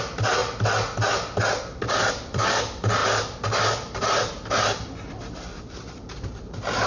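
Form rasp scraping a foam taxidermy body form in quick back-and-forth strokes, about three a second, contouring the foam. The strokes stop for about two seconds past the middle, then start again.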